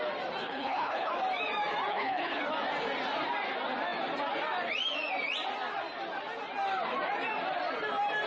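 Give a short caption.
Dense crowd of many people talking and shouting at once.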